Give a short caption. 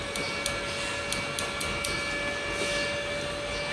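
Electrofishing inverter unit humming faintly with a steady high whine.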